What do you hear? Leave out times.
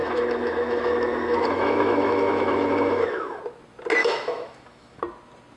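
Electric stand mixer motor running steadily with a whine, beating cake batter in a steel bowl.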